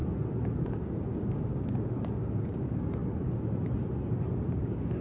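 Steady low rumble of a moving vehicle heard from inside its cabin, with faint scattered ticks over it.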